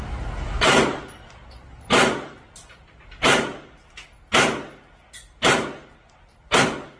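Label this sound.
pistol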